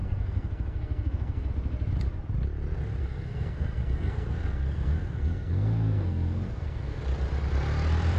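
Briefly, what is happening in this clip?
Hero Xpulse 200 single-cylinder motorcycle engine running as the bike rides along a gravel dirt track, the revs rising and falling, with several louder surges of rushing noise.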